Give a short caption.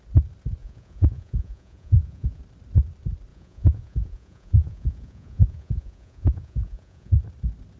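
Human heart at rest, beating steadily.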